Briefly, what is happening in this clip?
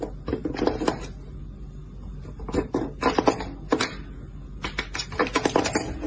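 Plastic desk cable-grommet cap rattling and clicking against the desktop as a cat pushes and paws it from beneath through the cable hole: repeated bunches of short taps and knocks over a low steady hum.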